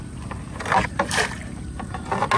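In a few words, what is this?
water splash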